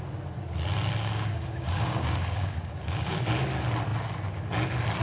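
Engines of demolition-derby pickup trucks running loud and revving in repeated surges.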